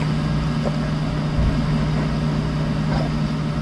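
Steady low electrical hum of a room appliance with faint background noise, and a soft low thump about one and a half seconds in; the squeaker is not pressed.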